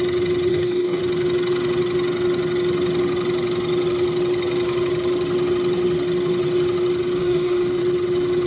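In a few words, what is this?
wood lathe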